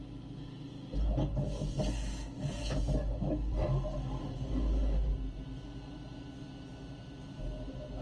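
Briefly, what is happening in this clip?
Okuma M560-V CNC vertical mill machining a 7075 aluminium part.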